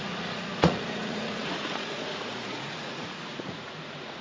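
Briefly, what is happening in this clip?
Steady hiss of rain on a wet street.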